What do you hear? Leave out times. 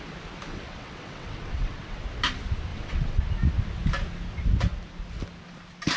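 Linden branches rustling as the flower clusters are picked off by hand, with a handful of short, sharp snaps.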